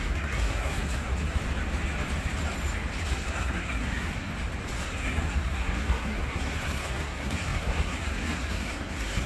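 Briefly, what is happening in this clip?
Container flat wagons of a freight train rolling past: a steady rumble of steel wheels on the rails, with an occasional click.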